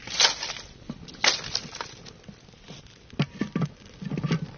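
Sticks in a small wood fire rustling and crackling in short bursts as they are pushed in. About three and a half seconds in, a heavy blackened cooking pot is set down on the fire stones with a few low knocks and scrapes.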